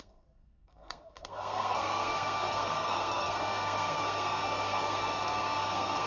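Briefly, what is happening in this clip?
Heat gun blowing hot air to soften the phone's screen adhesive. After a few clicks, its fan spins up to a loud, steady rush with a high whine.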